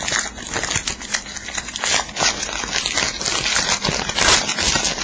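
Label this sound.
card wrapper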